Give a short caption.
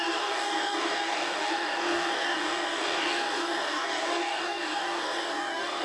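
TV-4 benchtop metal lathe, its three-phase motor run from 220 V mains, running under load as a tool turns a titanium bar: a steady mechanical whine over cutting noise.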